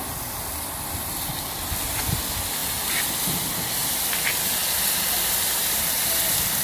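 Marinated chicken wings sizzling on a hot barbecue grill grate, a steady hiss, with a couple of light clicks about halfway through.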